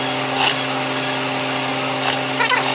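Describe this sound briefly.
Steady electrical hum from an industrial sewing machine's motor at rest, with a few light handling clicks.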